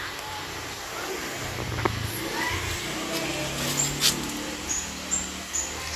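Garden background with short, high bird chirps, several in the second half, over a faint low hum, with a couple of light clicks.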